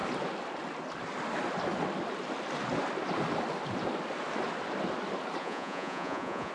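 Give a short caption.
Water of the Bukhtarma River making a steady, even rushing noise.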